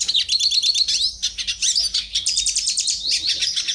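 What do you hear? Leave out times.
European goldfinch singing.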